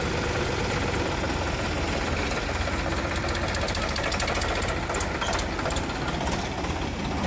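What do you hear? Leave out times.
Farm tractor's diesel engine running steadily with a low rumble as the tractor and its trailer drive past.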